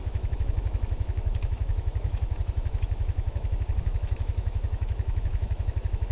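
An engine idling: a low, steady rumble that pulses at a fast, even rate.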